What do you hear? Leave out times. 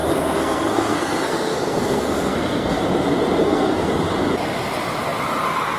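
Jet airliner engines running on the ground, a steady rumble with a high whine in the first part.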